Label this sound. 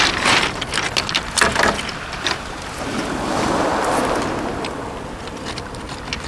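surf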